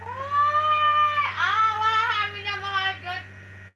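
A high-pitched, drawn-out vocal sound: one long held note about a second and a half long, then several shorter wavering notes that bend up and down.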